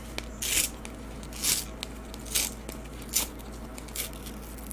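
A Topps Rip baseball card being torn open by hand to reach the mini card inside: faint card stock ripping in five short pulls about a second apart, with small clicks between.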